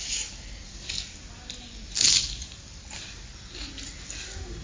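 Close-miked eating: a man chewing a mouthful of chicken curry and rice eaten by hand, with short wet mouth noises and one loud crunch about two seconds in.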